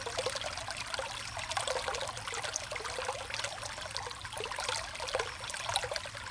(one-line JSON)
{"title": "國立台東大學知本校區, Taitung County - small stream", "date": "2014-09-04 15:29:00", "description": "The sound of a small stream of water\nZoom H2n MS +XY", "latitude": "22.73", "longitude": "121.07", "altitude": "57", "timezone": "Asia/Taipei"}